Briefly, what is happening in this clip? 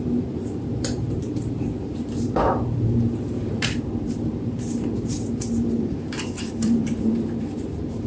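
Cut-paper pieces being handled and pressed into place on a paper collage: scattered light paper rustles and clicks.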